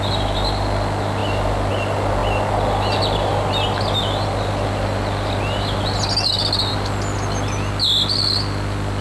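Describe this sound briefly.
Steady low hum under a faint background haze, with scattered short high chirps that come and go.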